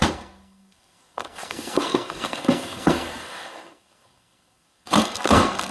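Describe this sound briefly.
A cardboard Lego box being torn open and the plastic parts bags inside being pulled out and handled.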